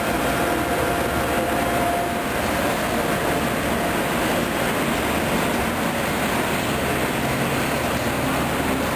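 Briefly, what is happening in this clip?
Diesel passenger locomotives standing at a platform with their engines idling: a loud, steady mechanical drone.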